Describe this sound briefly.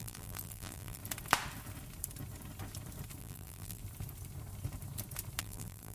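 Open fire burning with a steady low rumble and dense crackling, broken by several louder pops.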